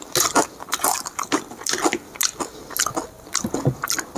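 Close-miked chewing of a mouthful of rice and egg curry: a run of irregular mouth clicks and smacks.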